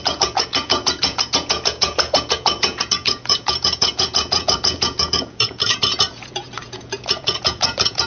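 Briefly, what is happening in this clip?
Steel wire balloon whisk beating egg whites in a white ceramic bowl.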